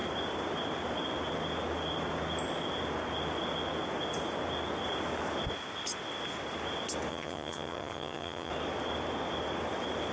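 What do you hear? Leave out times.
Forest ambience: a steady high-pitched insect trill over an even background hiss, with a few faint short high chirps and a single sharp knock late on.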